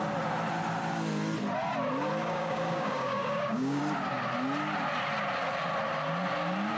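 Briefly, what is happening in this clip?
BMW E36 M3's inline-six engine revving up and dropping back again and again as the car is drifted, with a few longer held pulls, and tyres squealing under it. Heard from inside the car's cabin.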